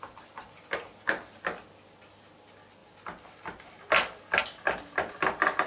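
Long knife slitting the rolled phyllo dough along a wooden rolling pin: a run of short, sharp cutting strokes, a pause, then quicker strokes near the end.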